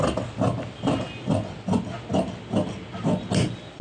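Large tailoring scissors snipping through net fabric in a steady run of cuts, about two and a half a second, with a sharper click near the end.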